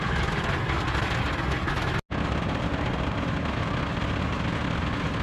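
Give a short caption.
Portable drum concrete mixer running steadily.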